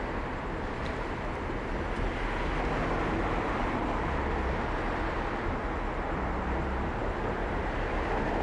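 City street traffic at an intersection: cars driving through and idling at the lights make a continuous hum of engines and tyre noise, swelling slightly as vehicles pass.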